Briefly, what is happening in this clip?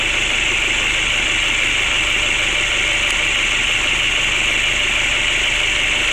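Parked passenger minibus's engine idling steadily with an even low throb.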